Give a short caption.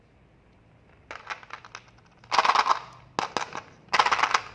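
Clear plastic film wrapper on a candy tube crinkling as fingers work it loose and peel it off. Scattered clicks come first.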